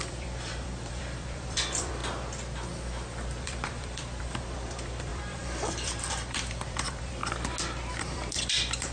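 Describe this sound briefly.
Hands working a vinyl decal onto a motorcycle helmet shell.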